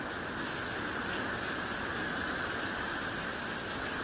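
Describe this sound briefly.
Steady rain from a hurricane's outer band, pouring down without a break.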